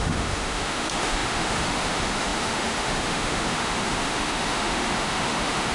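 Steady rush of sea surf breaking along the beach. A single brief sharp click comes about a second in.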